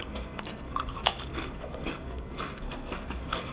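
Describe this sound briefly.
A person chewing and crunching Pringles stacked potato crisps, a steady run of small crackling crunches.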